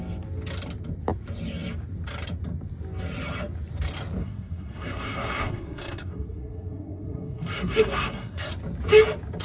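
Socket wrench ratcheting and rubbing on the underbody fuel filter housing as it is worked loose: a dozen or so short bursts at irregular intervals, the loudest near the end.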